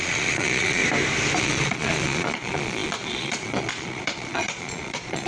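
Cleaver blows on a wooden log chopping block as beef is cut, sharp knocks about twice a second over a steady background of market noise.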